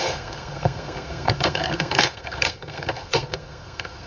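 Hard plastic clicks and knocks from the mechanism of a Star Wars Carbon Freezing Chamber toy playset being worked by hand. There are about five sharp, irregularly spaced clicks in the second half, the loudest a little after two seconds in.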